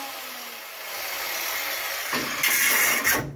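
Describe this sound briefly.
Angle grinder working the sheet-steel front body of an International Scout 800: a few knocks.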